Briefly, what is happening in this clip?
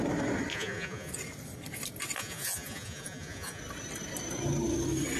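A road vehicle passing by.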